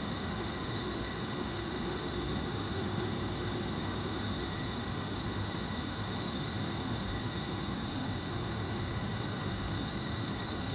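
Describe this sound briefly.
Night insects singing in a steady, unbroken high-pitched chorus.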